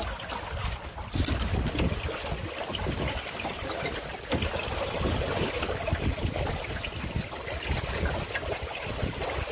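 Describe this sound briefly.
Water washing along the hull of a Drascombe Lugger sailing boat running downwind through a light chop, with gusty wind buffeting the microphone.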